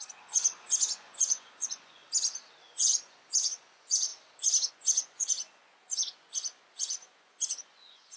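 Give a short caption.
House sparrows chirping.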